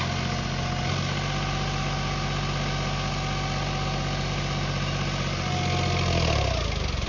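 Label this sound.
tractor engine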